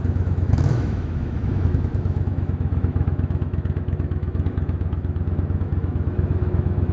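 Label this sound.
motorcycle engine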